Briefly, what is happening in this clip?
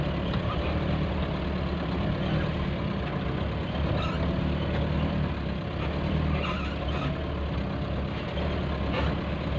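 Diesel engine of a 2004 light truck running steadily, heard from inside the cab, with occasional light knocks and rattles from the rough dirt track.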